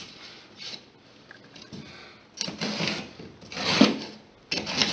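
Pencil scratching along the edges of a drywall patch held flat against a painted drywall wall, tracing its outline in about three rasping strokes in the second half.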